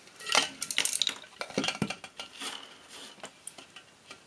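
Irregular metallic clicks and knocks of a hand tool on the metal parts of a DVS-10 airspeed transducer as a part is worked loose from the housing. The sharpest knocks come about half a second in and around two seconds in, then thin out to lighter taps.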